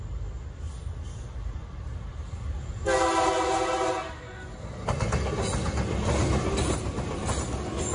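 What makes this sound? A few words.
freight train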